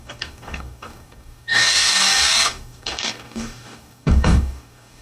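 Cordless drill-driver runs steadily for about a second, backing a screw out of a wooden board. A few light clicks follow, then a short thump about a second and a half later, the loudest sound.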